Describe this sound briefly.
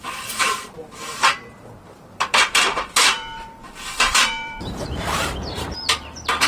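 Camping gear and dishes being handled and set down: a long irregular run of sharp clinks and knocks, some leaving a short ringing tone.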